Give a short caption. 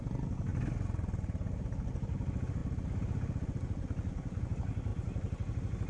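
Motorcycle engine running steadily while riding off-road, with a continuous low rumble.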